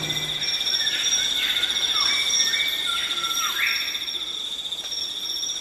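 Rainforest insect chorus: a steady shrill in two continuous high tones. A few short animal calls, each dropping in pitch, come in about one to four seconds in.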